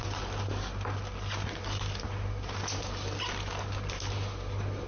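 Thin clear plastic sheet rustling and crinkling in short, scattered crackles as it is handled, over a steady low hum.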